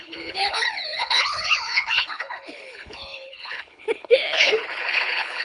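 High-pitched voices talking and laughing, with a wavering, swooping voice in the first half and a breathy burst of laughter in the second.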